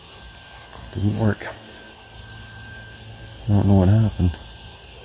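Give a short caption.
Wooden beehive parts being handled.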